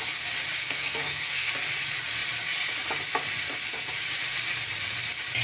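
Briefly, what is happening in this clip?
Chopped tomatoes and fried onions sizzling in hot oil in a metal kadhai, with a steady hiss. A spatula scrapes and clicks against the pan now and then as the mixture is stirred.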